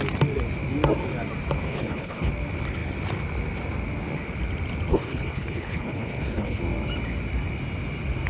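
Night insects, typical of crickets, keeping up a steady, unbroken high-pitched chorus over a faint low rumble.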